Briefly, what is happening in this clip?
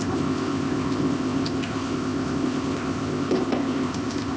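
Battered galunggong (round scad) frying in oil in a wok: a soft, even sizzle with scattered faint pops, under a steady low hum.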